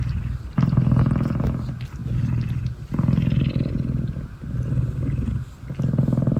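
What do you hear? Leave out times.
F2 Savannah cat purring loudly up close.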